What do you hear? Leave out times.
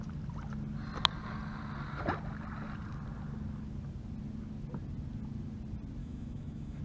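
Hobie Revolution pedal kayak under way on calm water: a steady low hum of the pedal drive and water along the hull.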